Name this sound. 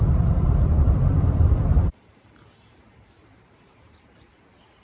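car interior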